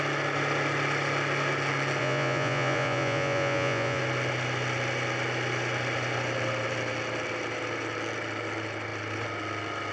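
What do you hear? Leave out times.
Motorcycle engine running at road speed under wind and road noise.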